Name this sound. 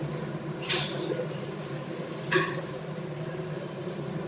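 room tone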